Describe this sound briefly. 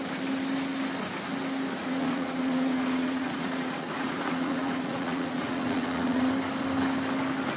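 A steady machine hum holding one pitch, over a broad rush of moving air, while dry leaves rustle and skitter across stone paving.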